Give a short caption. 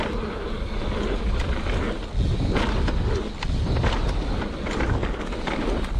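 Mountain bike riding fast down a rooty dirt trail: a continuous rush of tyre and wind noise with the bike rattling, broken by several sharp knocks as the wheels hit roots and bumps.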